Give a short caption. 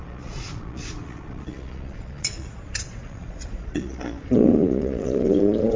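Two light clinks of utensils against a pasta bowl.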